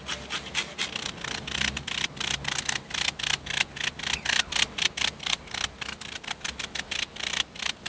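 Lemon peel rubbed against a flat metal hand grater to zest it, in rapid scraping strokes of about four or five a second.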